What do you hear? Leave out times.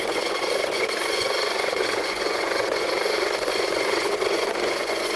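Helicopter running close by: a loud, steady rush of turbine and rotor noise with a high whine running through it.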